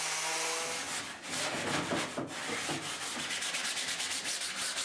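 An angle grinder whines steadily along the ski's steel edge, then stops about a second in. A hand sanding block follows, rubbed back and forth along the ski's freshly trimmed fiberglass edge in quick, even strokes that speed up toward the end.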